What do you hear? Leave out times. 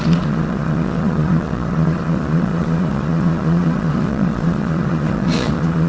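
A steady low hum.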